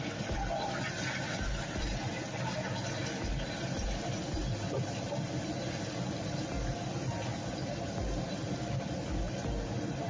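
Caramel syrup boiling hard in a saucepan after hot water is added to the melted sugar, a steady bubbling hiss, while it is stirred with a spoon. A faint low pulse repeats about once a second.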